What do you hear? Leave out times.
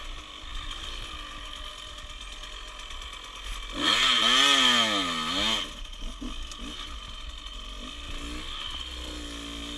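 Small dirt bike engine running while ridden, its revs rising and falling.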